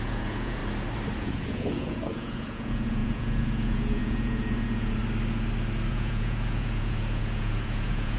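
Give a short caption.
Small passenger boat's engine running steadily under way.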